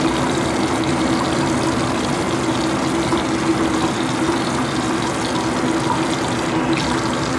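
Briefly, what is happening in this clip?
Bathroom sink tap running steadily while hands scoop and splash water onto a face, with a few small knocks.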